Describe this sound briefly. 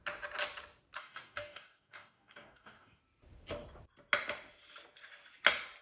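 Steel synchro rings and a gear of a Graziano L140 transmission clinking and clicking against each other and the output shaft as they are slid on by hand.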